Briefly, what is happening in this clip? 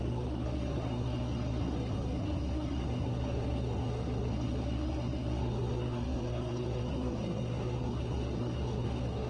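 Daewoo DWD-FT1013 front-loading washing machine spinning at 800 rpm with an unbalanced load: a loud, steady hum of motor and drum.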